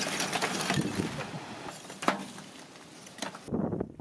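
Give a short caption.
Lump charcoal poured from a sack into a galvanized steel grill tray.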